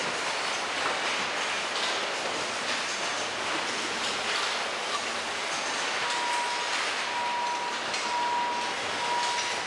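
Loud steady din of a car assembly line: conveyor machinery and large overhead fans running, with some clatter. From about five and a half seconds in, a high beeping tone repeats several times, about once a second.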